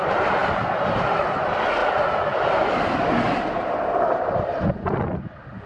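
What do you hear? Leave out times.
The Flying Scotsman, a three-cylinder LNER A3 steam locomotive, passing with its train.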